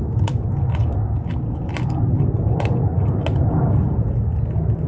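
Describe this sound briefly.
A Blue Bay Shepherd chewing a raw turkey leg: continuous wet gnawing.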